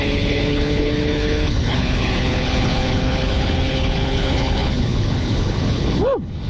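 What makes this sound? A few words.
motorcycle engine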